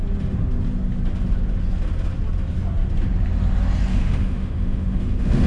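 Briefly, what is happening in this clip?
Interior of an ADL Enviro400 double-decker bus on the move: a steady low diesel drone whose engine note shifts up and down as the bus speeds up and slows. Occasional rattles and knocks from the bodywork.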